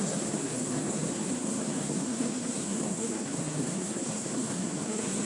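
Pressure-wash wand spraying foaming prep soap onto a car's paint: a steady rushing hiss with a low hum beneath it.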